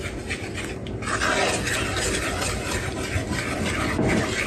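Wooden spoon stirring and scraping through thick gravy in a cast iron skillet, with a brief pitched sound about four seconds in.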